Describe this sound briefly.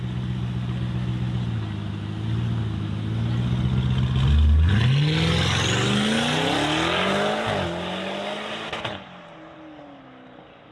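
Twin-turbo V8 of a tuned, roughly 1000 hp Audi RS6 C8 running steadily.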